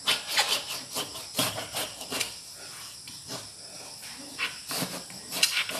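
Kitchen knife cutting through the tough rind and flesh of a wax gourd, a series of irregular scraping strokes as the blade is worked around the fruit.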